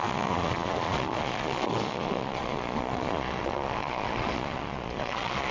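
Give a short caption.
Ice hockey play: skate blades scraping and carving on the ice with a steady scratchy hiss, broken by scattered sharp clacks of sticks and puck.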